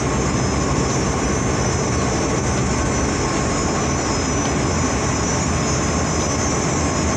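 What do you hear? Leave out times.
Steady city background noise: an even, unbroken roar with a faint steady whine running through it.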